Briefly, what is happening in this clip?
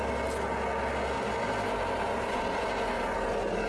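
Heavy diesel engine running steadily, heard from inside an excavator cab.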